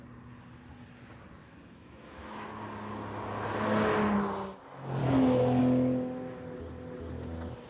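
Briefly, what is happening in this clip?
Audi RS 4 Avant Competition Plus's twin-turbo V6 with the RS sports exhaust plus, driven hard on a circuit: the engine note climbs in pitch and drops sharply at each upshift.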